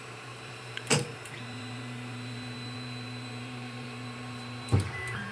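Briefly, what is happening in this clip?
Creality Ender 3 3D printer auto-homing: its stepper motors whine steadily as the axes drive to their home positions in two separate moves.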